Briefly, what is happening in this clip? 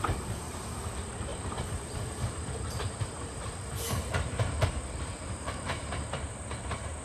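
JR Kyushu 787 series electric express train departing, its cars rolling past close by with wheels clicking over rail joints amid a steady rumble.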